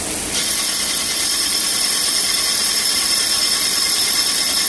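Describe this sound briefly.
CNC lathe turning a metal part in its chuck under flood coolant: steady machining noise with a high whine and the hiss of coolant spray.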